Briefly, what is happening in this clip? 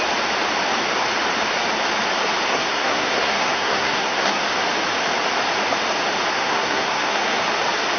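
Steady rush of a fast stream running over rocks.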